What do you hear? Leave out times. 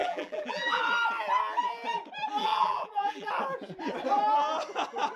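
Several people talking excitedly over one another, with laughter and exclamations.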